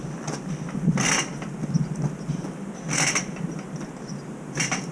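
A hand truck loaded with cast iron radiator sections bumping down concrete steps: three short clattering scrapes, roughly two seconds apart.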